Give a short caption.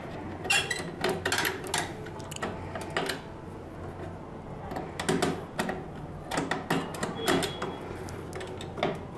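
Scattered light metallic clicks, taps and rattles from a screwdriver working the CPU cooler's screws and hands moving cables inside an old steel desktop PC case, as the fan and heatsink are unfastened.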